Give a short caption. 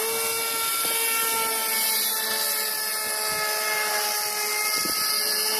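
Homemade radio-controlled airboat's motor and air propeller giving a steady high whine.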